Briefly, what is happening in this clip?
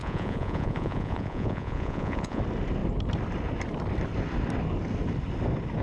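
Wind buffeting the microphone while riding a mountain bike on a dirt trail, a steady loud rush with tyre noise on the ground and a few faint clicks and rattles.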